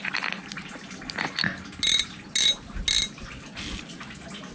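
Shimano Stella SW 8000PG spinning reel: small clicks as the spool is fitted onto its shaft, then three short mechanical clicking bursts about half a second apart, a couple of seconds in.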